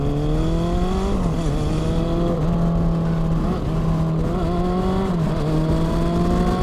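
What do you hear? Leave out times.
Honda CB400 Super Four's inline-four engine and exhaust under way.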